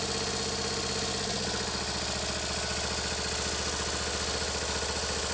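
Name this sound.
diesel engine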